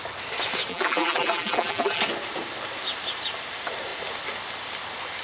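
Lit charcoal briquettes tipped from a metal chimney starter, clattering and tumbling into a Weber kettle grill. The clatter comes in a cluster about a second in and lasts a second or so; a faint steady hiss follows.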